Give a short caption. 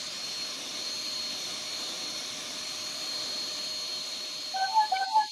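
Handheld hair dryer blowing steadily with a thin, high fan whine.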